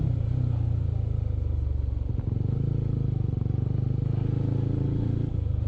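Yamaha Sniper 150's single-cylinder four-stroke engine running steadily as the motorcycle is ridden.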